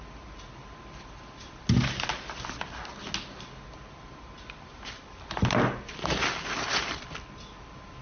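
Two knocks on a tabletop, about four seconds apart, the second louder, each followed by a second or so of rustling, as craft tools and a paper towel are moved about on the table.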